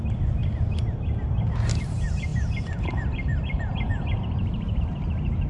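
A bird calling a quick series of short down-slurred notes, about three a second for several seconds, over a low steady rumble of wind on the microphone.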